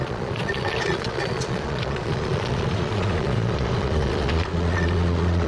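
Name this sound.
vehicle engine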